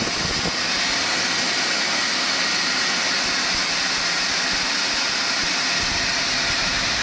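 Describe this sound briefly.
Large band sawmill running, a steady loud machine noise from the saw's drive and blade.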